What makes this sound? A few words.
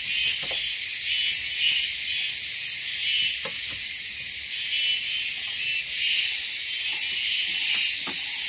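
insects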